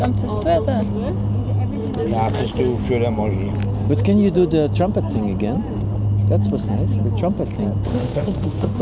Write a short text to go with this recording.
This recording was recorded already last summer. Crickets in summer night atmosphere, voices of my friends and signing of the rambling pianist. You can simply sit on grass with amazing view of Vltava river and all Prague in Letná park. There is enough beer liquids, which you can buy in kiosk, that is just few meters above the tunnel (Letenský tunel).